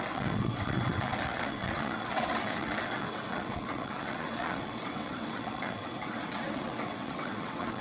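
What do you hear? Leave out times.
Brick-making machine running, with a continuous mechanical clatter and rumble.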